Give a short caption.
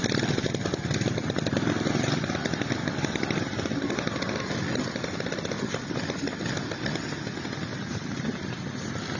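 Trials motorcycle engine revving on and off as the bike is ridden up a steep dirt slope.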